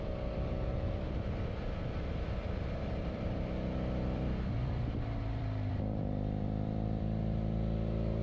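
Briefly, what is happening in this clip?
BMW F800 GS's 798 cc parallel-twin engine, heard from on the bike while riding.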